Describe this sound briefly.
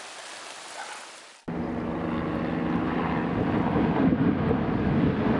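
A steady hiss of falling rain.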